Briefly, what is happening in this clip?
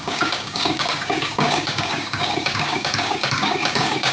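A fork stirring beef broth in a plastic measuring cup: quick, uneven clinks of the fork against the cup, with liquid swishing.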